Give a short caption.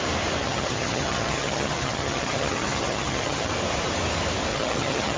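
Rushing water of a fast-flowing stream tumbling over boulders in rapids below a waterfall.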